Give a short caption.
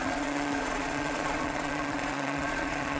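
Milling machine running with its face-milling cutter cutting across a metal truck body: a steady machine hum with held whining tones.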